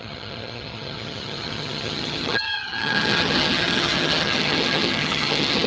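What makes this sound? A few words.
freight train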